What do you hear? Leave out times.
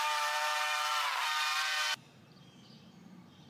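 A small engine running, its pitch dipping and recovering over and over.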